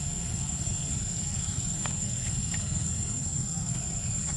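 Steady high-pitched insect drone, with a steady low rumble beneath and a few faint short chirps about two seconds in and again near the end.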